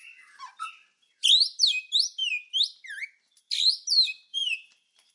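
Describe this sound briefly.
White-rumped shama singing vigorously: a varied run of clear whistled notes, quick rising sweeps and fast rattling trills, in phrases broken by short pauses.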